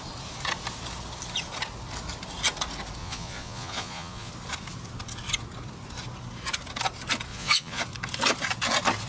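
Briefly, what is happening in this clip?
Metal scraping and clicking as a thin rod is worked into the cut seam of a metal scooter muffler to pry the shell apart, in irregular strokes.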